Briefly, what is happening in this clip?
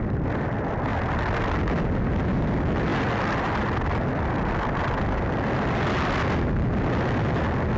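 Wind rushing over a radio-controlled glider's onboard camera microphone in flight.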